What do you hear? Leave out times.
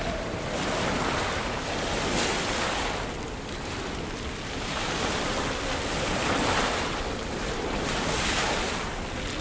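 Lake waves surging against shore ice and spraying up through ice volcanoes, with steady wind on the microphone and several louder splashing surges.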